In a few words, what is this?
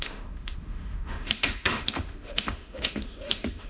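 jump rope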